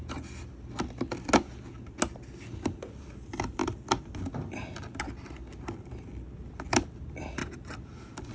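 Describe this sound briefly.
Irregular sharp clicks, taps and knocks of a plastic toy track bucket and its packaging being handled and worked open, over a steady low hum.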